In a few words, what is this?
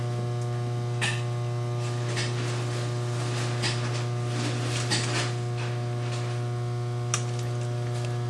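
hum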